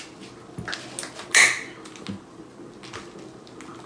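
Knife cutting cooked yams and taro on a china plate: a few light clicks and taps, with one sharp clink of the blade on the plate about one and a half seconds in.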